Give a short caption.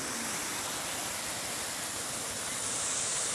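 Flash-flood torrent of muddy water rushing down a wadi: a loud, steady rush of water.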